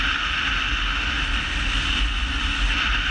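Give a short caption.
A touring motorcycle riding at a steady speed: a constant wind rush over the onboard camera's microphone mixed with the engine running. The loudness barely changes.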